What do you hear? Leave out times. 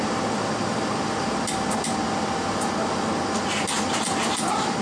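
Steady background hum with a thin constant tone in it, broken by scattered sharp clicks.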